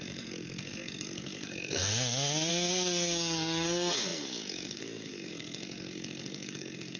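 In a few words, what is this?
chainsaw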